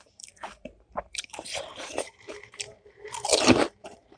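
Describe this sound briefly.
Close-up crunching and chewing as crisp, hollow panipuri shells are bitten and cracked open one after another. A rapid patter of small crackles runs throughout, with a few louder full-mouth bites.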